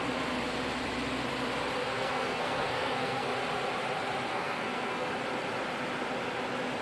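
Citroën C4 Grand Picasso 1.8 four-cylinder petrol engine idling steadily, heard close up from the open engine bay.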